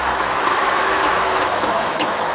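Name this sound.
car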